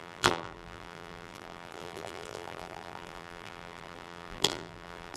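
Fish stock trickling and dripping through an aluminium colander into a soup pot, with three sharp metal clanks of the pots and colander being handled: one about half a second in, two close together near the end.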